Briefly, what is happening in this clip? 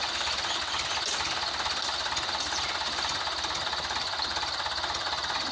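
Diesel tractor engine idling steadily with a rapid knocking clatter.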